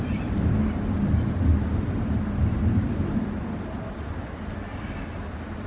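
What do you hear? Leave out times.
Steady rain on a thunderstorm.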